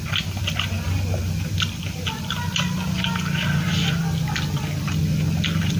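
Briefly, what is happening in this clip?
Close-miked chewing of a mouthful of rice and egg curry.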